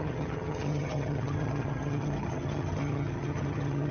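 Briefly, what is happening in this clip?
Mahindra 275 DI XP Plus tractor's three-cylinder diesel engine running steadily under way, heard from the driver's seat.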